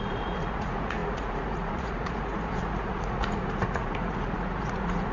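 A deck of astrology cards being handled and drawn: scattered light clicks and taps of card edges over a steady background hiss and low hum.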